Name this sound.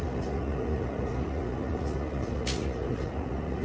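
rumble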